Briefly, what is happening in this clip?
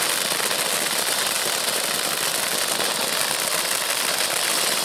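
350-gram consumer fireworks fountains burning, a loud, steady hiss of spraying sparks with no pauses.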